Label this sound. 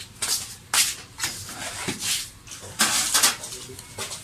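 hand handling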